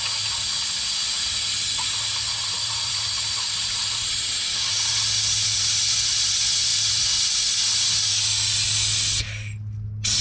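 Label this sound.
hiss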